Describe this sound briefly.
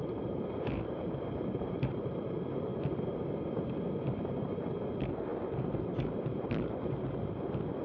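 Steady rush of wind over a bike-mounted camera's microphone, mixed with tyre roar, on a road-bike descent at close to 40 mph, with scattered sharp knocks throughout.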